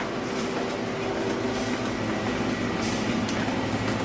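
Steady machine hum from an ECRM computer-to-plate platesetter and its plate processor running.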